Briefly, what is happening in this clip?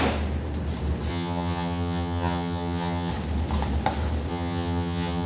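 Wooden spoon scraping and stirring rice into minced meat in a non-stick frying pan, with a light sizzle. Several sharp knocks of the spoon against the bowl and pan rim.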